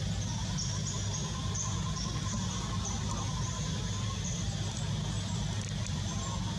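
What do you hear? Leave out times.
Tropical tree-canopy ambience.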